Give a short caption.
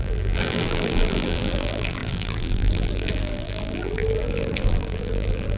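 Running hose water splashing and spraying over a motorcycle brake master cylinder body as it is rinsed by hand over a basin.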